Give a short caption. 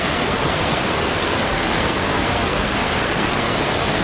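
Steady faint hiss of background room tone, with no distinct sound standing out.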